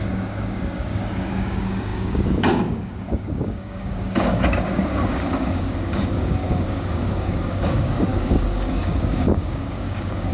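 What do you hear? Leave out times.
Diesel engines of heavy dump trucks and wheel loaders running steadily.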